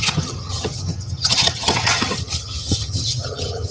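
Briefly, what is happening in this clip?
A sheet of paper rustling and crackling as hands fold, crease and open it out. There are many short rustles throughout.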